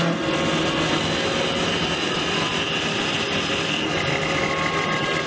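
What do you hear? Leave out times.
Tianjiao automatic CNC wood lathe turning a wooden sofa leg. The machine runs steadily with several held whining tones over the rough noise of the cutter shaving the spinning wood.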